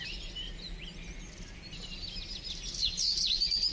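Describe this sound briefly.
Bird chirping.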